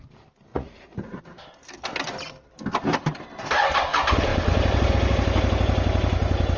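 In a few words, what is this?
UTV engine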